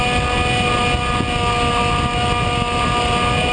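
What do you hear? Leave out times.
Bixler model plane's brushless electric motor and propeller whining, heard from the onboard camera with heavy wind rush on the microphone.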